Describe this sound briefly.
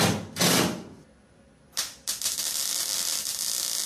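MIG welder welding a steel shifter-mount bracket to a car floor pan.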